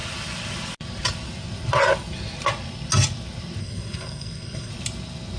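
Metal tongs tossing fried cabbage in a nonstick skillet, knocking against the pan four or five times in quick succession, the loudest knock about two seconds in. Before that, a steady hiss cuts off abruptly about a second in.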